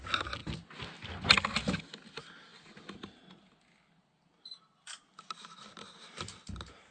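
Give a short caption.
Irregular footsteps, knocks and scrapes.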